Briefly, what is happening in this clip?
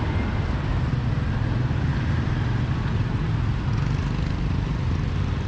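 Steady street traffic noise: motor vehicle engines running, with a strong low rumble.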